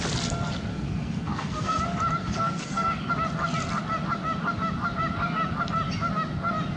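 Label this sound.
geese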